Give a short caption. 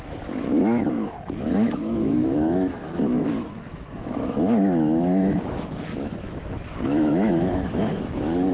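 Dirt bike engine revving up and down as the rider works the throttle along a tight woodland trail.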